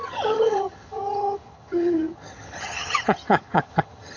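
A person's voice making three or four short wordless tones, some held and some falling, followed by a quick run of about five sharp taps or clicks.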